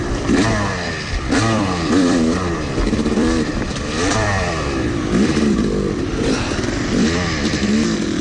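Two-stroke Yamaha YZ250 dirt bike engine heard from the bike itself, revving up and dropping back again and again, about once a second, as the rider works the throttle and gears. A clattering rattle runs underneath.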